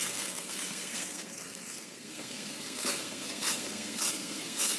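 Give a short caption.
Rustling through grass and undergrowth.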